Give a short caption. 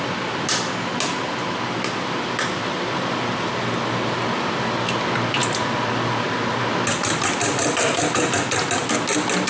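A fork beating eggs in a stainless steel bowl.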